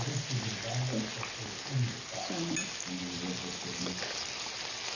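Minced-beef patties, mushrooms and chicken sizzling steadily in oil on a raclette grill plate. Quiet voices murmur underneath, and there are a few sharp clicks, the clearest about four seconds in.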